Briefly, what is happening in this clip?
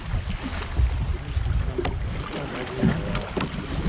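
Wind rumbling on the microphone and water lapping against a bass boat's hull, with scattered knocks and thumps on the boat.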